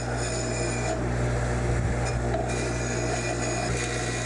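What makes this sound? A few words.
bench grinder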